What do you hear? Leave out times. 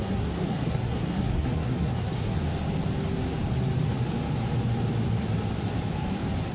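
Interior running noise of a 2012 Gillig Low Floor 40-foot transit bus on the move: a steady drone of engine and road noise.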